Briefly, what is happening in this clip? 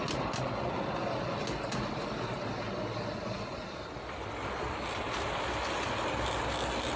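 G-scale model freight cars rolling along garden-railway track, the wheels running on the rails with many irregular sharp clicks.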